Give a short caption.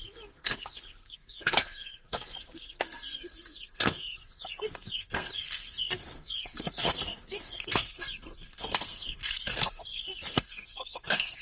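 Hens clucking in short held calls.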